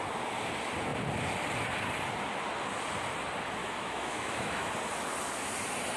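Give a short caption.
Wind buffeting the microphone, with an uneven low rumble over the steady rush of road traffic.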